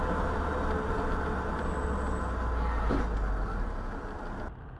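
Steady engine hum and road noise inside a moving vehicle, picked up by a dashcam, with one sharp knock about three seconds in. Near the end the sound drops and turns duller.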